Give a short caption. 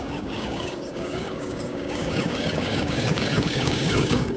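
Electric motor and gears of an RC scale crawler whining at changing speed as it climbs over a rock, its tyres crunching through dry leaves.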